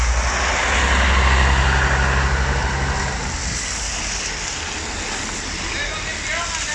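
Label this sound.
bus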